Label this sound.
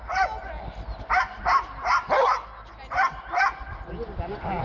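dog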